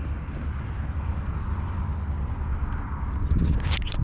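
Steady low rumble of wind buffeting the microphone outdoors on open water, with a few short, sharp sounds near the end.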